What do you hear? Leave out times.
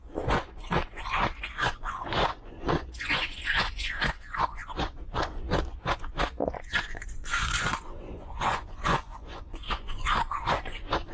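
A person biting and chewing a ring of blue ice close to the microphone: a continuous run of sharp, rapid crunches and cracks as the ice breaks between the teeth.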